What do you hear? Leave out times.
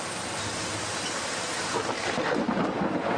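Heavy thunderstorm rain hissing steadily.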